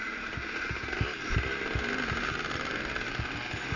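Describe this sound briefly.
ČZ two-stroke motocross engine heard from on board, its revs rising and falling again and again through corners and straights.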